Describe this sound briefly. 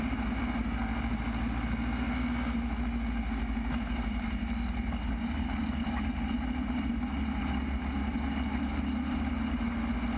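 Super stock race car's engine running hard at racing speed, heard from inside the car's cockpit: a loud, steady drone.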